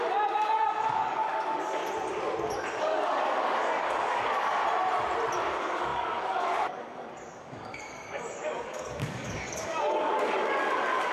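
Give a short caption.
Live futsal play on a wooden indoor court: the ball being kicked and players' footwork, with shouting voices from players and spectators, reverberating in a large sports hall.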